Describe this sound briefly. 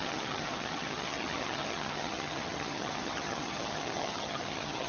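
Steady rushing and splashing of a shallow mountain stream cascading over boulders.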